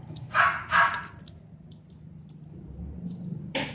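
A dog barking twice in quick succession, about half a second and a second in. Near the end comes one sharp click.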